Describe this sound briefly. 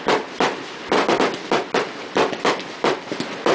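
Fireworks display.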